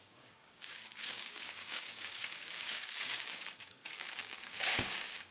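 Clear plastic wrapping crinkling loudly as it is handled, starting about half a second in, with a short break and a dull knock near the end.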